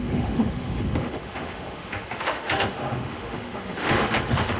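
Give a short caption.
Tracked hydraulic excavator's diesel engine running steadily as its bucket digs into gravel.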